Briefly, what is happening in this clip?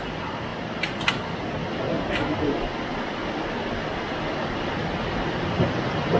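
Steady rushing of water spilling over a low dam.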